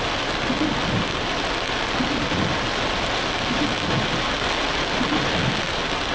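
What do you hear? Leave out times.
Heavy rain falling on a car's windshield and roof, heard from inside the car as a steady hiss.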